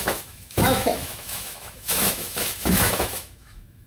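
Boxed cosmetic and fragrance packages being handled and moved off a table into a bag: several short bursts of rustling and knocking.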